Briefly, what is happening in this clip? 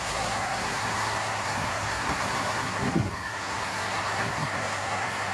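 Heavy-haul truck's diesel engine running steadily as it slowly tows a long multi-axle trailer past.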